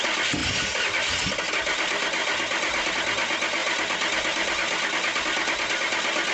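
Pickup truck engine being cranked by its starter with the gas pedal held to the floor, turning over in a steady, even rhythm without firing. It is flooded-cranking so that the engine will not start during a cable voltage drop test, and the cranking stops suddenly near the end.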